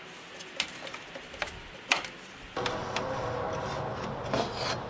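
A few sharp, light clicks and taps of parts being handled at the radiator and fan shroud. About three seconds in, a steady background noise with a faint hum takes over.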